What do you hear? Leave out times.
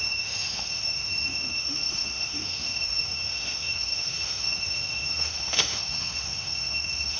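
Steady high-pitched drone of insects, such as cicadas or crickets, over a low background rumble.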